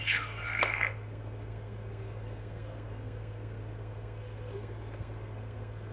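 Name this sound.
baby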